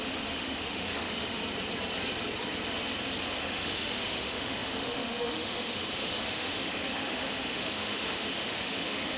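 Steady, even mechanical din of factory machinery mixed with a propane-fuelled forklift's engine as the truck drives across the hall.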